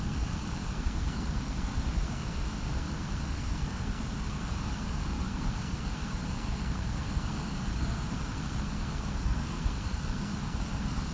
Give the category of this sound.
Soundscapes > Nature